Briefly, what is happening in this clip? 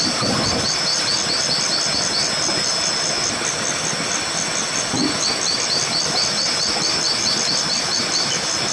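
Insects chirping in rapid trills.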